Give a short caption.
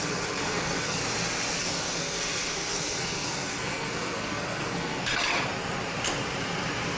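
Chicken breast sizzling in a hot grill pan, a steady hiss.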